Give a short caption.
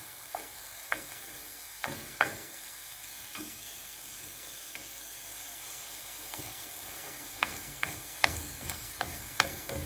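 Mushrooms sizzling in a frying pan as they are deglazed with port.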